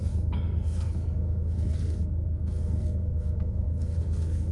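Steady low rumble of a running vehicle, with a faint hiss that comes and goes.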